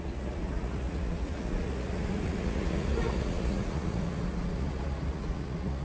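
Coach bus's diesel engine running as the bus drives slowly past and pulls away, loudest about halfway through.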